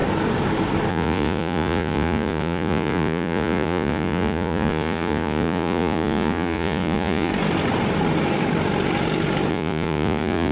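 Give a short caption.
A passenger train runs close by, coaches clattering over the track, with its diesel locomotives working under load.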